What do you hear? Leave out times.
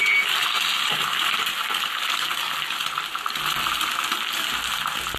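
Egg frying in hot oil on an iron tawa, a dense sizzle full of small crackles that slowly dies down.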